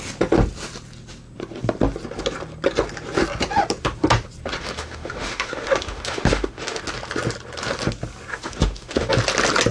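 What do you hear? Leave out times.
A cardboard trading-card hobby box being opened by gloved hands: repeated sharp taps and knocks of cardboard on the table, with bouts of crinkling from the foil-wrapped packs as they are pulled out and set down.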